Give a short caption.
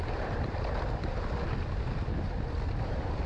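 Wind buffeting an action camera's microphone, with the rumble and rattle of an electric mountain bike rolling over a dry dirt singletrack; a steady, loud noise with a few short clicks and knocks.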